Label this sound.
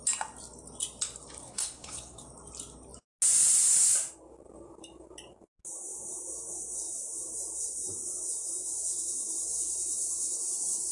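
plate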